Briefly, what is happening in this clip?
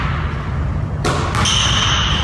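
A basketball bouncing and thudding on a hardwood gym floor at irregular intervals, each hit echoing in the large hall, with a few short high squeaks from sneakers on the court.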